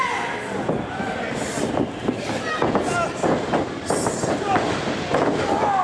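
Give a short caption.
Small live wrestling crowd shouting and yelling amid the slaps and thuds of two wrestlers striking each other and hitting the ring canvas.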